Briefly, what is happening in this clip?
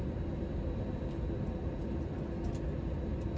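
Steady cabin noise inside an Airbus airliner: engine hum and air-conditioning hiss with a few faint constant tones.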